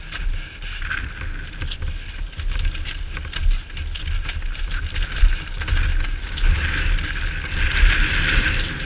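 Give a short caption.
A downhill mountain bike rattling and knocking over a rough dirt trail at speed, with wind buffeting the helmet camera's microphone in a rumble that swells and drops.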